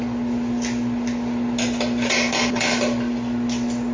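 Scissors snipping at thick dreadlocks: a handful of short sharp snips, the loudest three in quick succession a little past the middle, over a steady low hum.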